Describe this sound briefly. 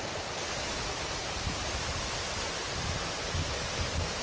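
Waterfall, a tall narrow cascade falling onto rock into a plunge pool, giving a steady rush of falling water that grows gradually louder.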